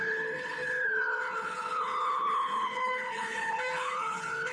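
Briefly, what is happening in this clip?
Fire engine sirens.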